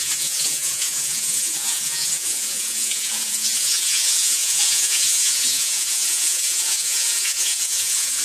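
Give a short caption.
Meatballs frying in shallow oil in a pan, a steady sizzle, with a few light scrapes as they are turned over.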